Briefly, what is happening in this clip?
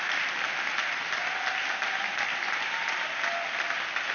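A theatre audience applauding after a ballet pas de deux, with a few voices calling out over the clapping. The applause holds steady.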